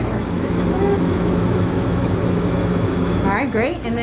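A steady low machine hum, with a person's voice coming in near the end.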